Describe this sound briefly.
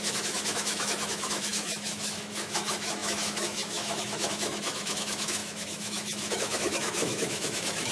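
A gloved hand rubbing hard over the surface of a painted panel in quick back-and-forth strokes, a dense continuous scraping.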